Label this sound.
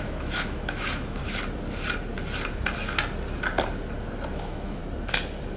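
scuba regulator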